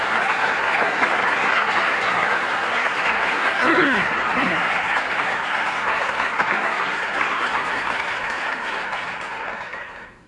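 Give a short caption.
Audience applauding steadily to greet a speaker who has just been introduced.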